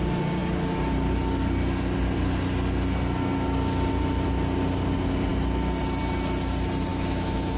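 A Seoul Line 3 GEC chopper-controlled electric train standing at the platform with its doors open, its onboard equipment humming steadily with a high steady whine. About five and a half seconds in comes a two-second hiss of air.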